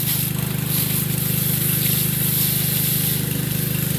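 An engine running steadily, its low hum unbroken, with water hissing from a fire hose sprayed onto burnt wreckage.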